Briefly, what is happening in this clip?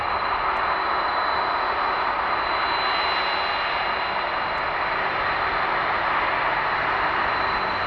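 A Boeing 747-400F's four jet engines running at taxi power as the freighter turns on the runway: a steady roar with a constant high whine.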